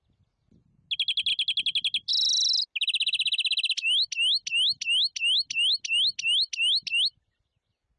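European greenfinch singing loudly. After a pause comes a rapid trill, then a short harsh wheeze, another trill, and a run of about a dozen quick upswept whistled notes before it stops.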